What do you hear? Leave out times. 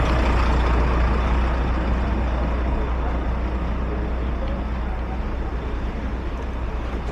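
Large truck's diesel engine running at idle.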